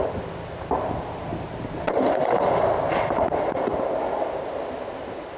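AR-15-style rifle fired, a sharp crack about two seconds in that rings and echoes away, with several fainter sharp cracks around it over the next second and a half.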